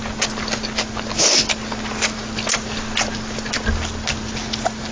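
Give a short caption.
Close-miked chewing of a mouthful of buldak stir-fried ramen noodles: a run of small wet mouth clicks.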